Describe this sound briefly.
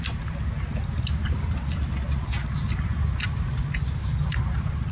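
Chewing and small mouth sounds from a person eating, with light clicks and scrapes of a metal spoon in small ceramic bowls of steamed egg. A steady low hum runs underneath.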